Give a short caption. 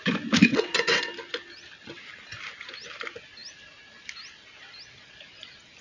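Hollow knocks and clatter of green bamboo poles being handled and striking each other.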